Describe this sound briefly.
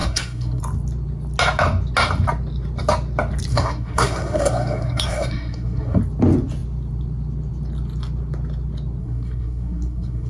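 Someone eating noodles with a spoon from a stainless steel pot.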